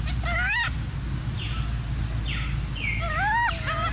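Golden snub-nosed monkey giving two short, high-pitched calls about three seconds apart, each rising and then falling in pitch.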